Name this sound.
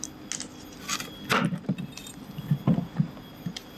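running water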